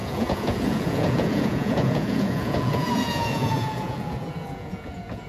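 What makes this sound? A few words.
tram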